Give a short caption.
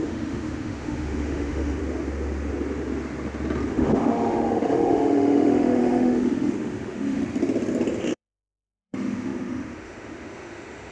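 Roadside traffic sounds: a vehicle engine swells and fades in the first part.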